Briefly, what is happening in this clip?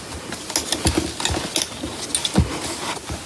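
Scattered light taps and clicks of hands pressing and handling paper layers glued into an old hardback book.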